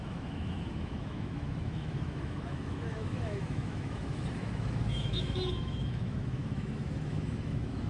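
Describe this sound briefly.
City street traffic: a steady rumble of passing cars and auto-rickshaws.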